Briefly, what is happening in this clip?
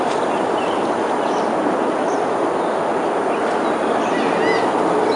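Outdoor ambience: a steady wash of background noise under a high, steady insect buzz, with scattered short bird chirps throughout.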